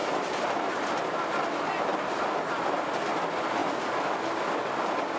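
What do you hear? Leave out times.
Marrone chestnuts pouring down into a sheet-metal hopper, a dense continuous rattle and clatter of nuts striking metal and each other.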